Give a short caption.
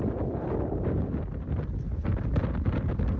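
Strong gusty wind buffeting the microphone over wind-driven, choppy water splashing against a bulkhead and boardwalk. This is storm wind piling sound water up onto the shore.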